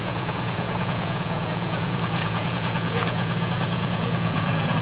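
Ultralight trike engine running steadily at low throttle while the trike taxis on the ground after landing.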